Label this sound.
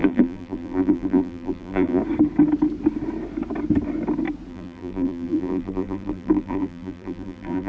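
knocking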